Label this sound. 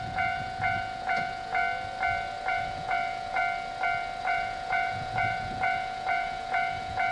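crossing bell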